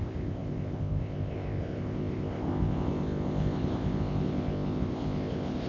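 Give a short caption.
Ocean surf on a beach.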